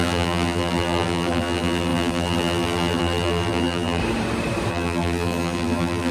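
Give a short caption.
NYC subway R160 train pulling into the station along the platform: a steady rumble of steel wheels on rail with a motor hum.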